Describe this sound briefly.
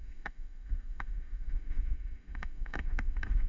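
Downhill mountain bike heard from a helmet camera: tyres rumbling over gravel and dirt trail, wind on the microphone, and frequent sharp knocks and rattles from the bike over roots and rocks.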